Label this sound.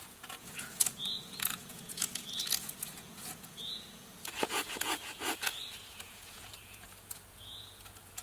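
hand saw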